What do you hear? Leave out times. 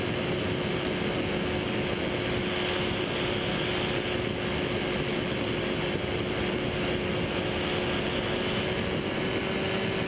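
Powered parachute's engine and propeller droning steadily in flight, with wind rushing over the helmet-mounted camera.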